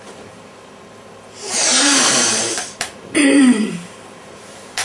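A woman takes a long, noisy deep breath, then lets out a short voiced sigh that falls in pitch. A few small clicks follow near the end.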